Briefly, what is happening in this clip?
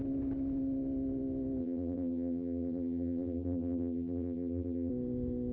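2018 BMW S1000R's inline-four engine through a full Akrapovic exhaust, pulling in gear with its pitch climbing steadily.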